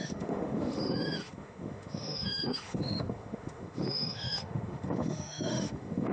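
A dog whining in repeated high-pitched, wavering cries, roughly one a second, with breathy noise under each.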